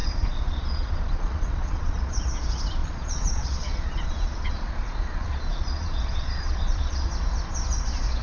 11:05 Berlin Buch, Lietzengraben - wetland ambience